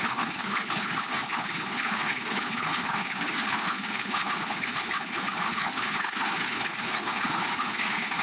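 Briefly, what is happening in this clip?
Engine of a vintage American LaFrance fire-truck pumper running steadily throughout, with no break or start-up event.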